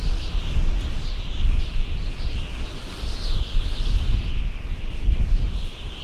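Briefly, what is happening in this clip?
A chorus of birds chirping over one another, with wind rumbling on the microphone, swelling and easing.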